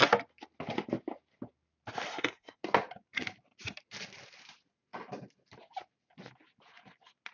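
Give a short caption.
Trading-card box and packs of 2012 Panini Absolute football cards being torn open and the cards handled: irregular tearing and crinkling of the wrappers and cardboard.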